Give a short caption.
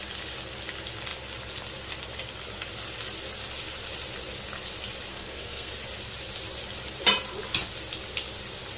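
Chopped onions, green chillies and curry leaves sizzling steadily in a little oil in an iron kadai.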